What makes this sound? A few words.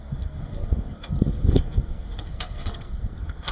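wheel clamp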